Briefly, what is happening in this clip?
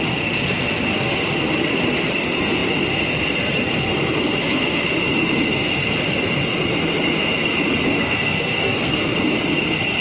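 Passenger train coaches rolling past close by, with a steady high-pitched squeal from the running gear over the rumble of the wheels.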